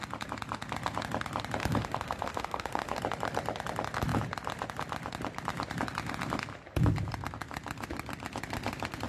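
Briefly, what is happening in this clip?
Bolognese-style firecracker battery going off at ground level: an unbroken rapid crackle of firecrackers, like machine-gun fire.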